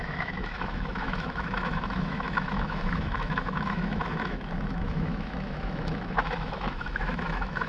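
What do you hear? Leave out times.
Mountain bike ridden fast on dirt singletrack: a steady rumble and rattle of tyres and bike over the trail, with a few sharp knocks along the way.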